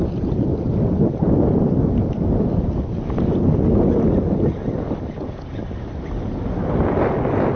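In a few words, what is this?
wind and water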